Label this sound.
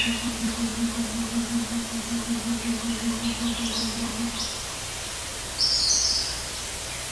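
humming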